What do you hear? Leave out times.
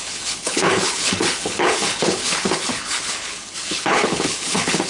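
A hand in a thin plastic glove kneading a mixture of grated hard-boiled egg and cheese in a glass bowl. The mix squishes and the glove crinkles in irregular strokes, two of them louder.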